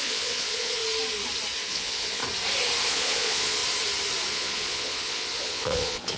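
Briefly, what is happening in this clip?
Marinated chicken pieces going into hot oil in a karahi, sizzling and hissing loudly and steadily.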